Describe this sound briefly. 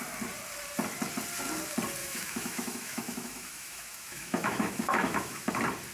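Chopped garlic sizzling and softening in hot olive oil in a metal frying pan, stirred and scraped with a wooden spoon.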